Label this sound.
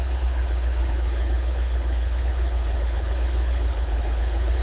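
car engine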